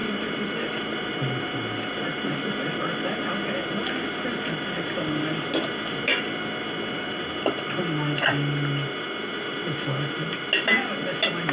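Metal forks clinking and scraping on dinner plates as pancakes are cut and eaten, with several sharp clinks in the second half, two in quick succession near the end, over a steady electrical hum.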